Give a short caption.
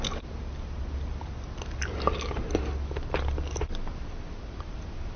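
Soft, sticky bites and chewing of mochi close to the microphone, with many small wet mouth clicks and smacks.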